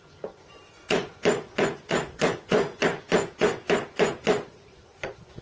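Hammer tapping a bush into a cast-aluminium lead screw support: a single tap, then about a dozen quick, even taps at about three a second, and one more near the end.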